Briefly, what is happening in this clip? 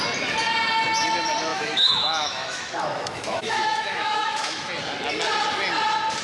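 A basketball dribbling on a gym's hardwood floor, with short high sneaker squeaks.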